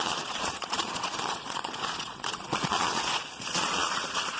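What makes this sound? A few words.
paper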